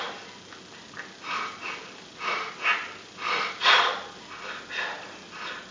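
A man blowing out hard, forceful breaths through pursed lips, about ten in a row at roughly one or two a second: the puffing of heavy exertion during repetitions of a forearm grip exercise.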